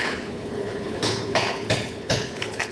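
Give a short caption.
Kitchen tap water running into a stainless steel sink as shellfish and snails are rinsed by hand. The water is interrupted by a stretch of rapid clattering of shells and bowls.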